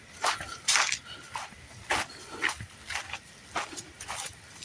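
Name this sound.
footsteps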